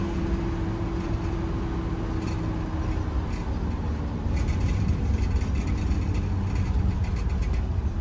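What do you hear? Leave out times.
Hino AK8 bus's diesel engine running on the road with heavy road rumble.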